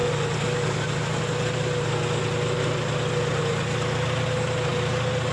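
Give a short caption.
John Deere tractor engine running steadily under load as the tractor drives through a flooded paddy field, heard close up from the seat, with the front wheels churning through muddy water.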